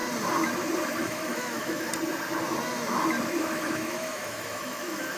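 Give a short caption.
Makerbot Replicator 2 3D printer printing.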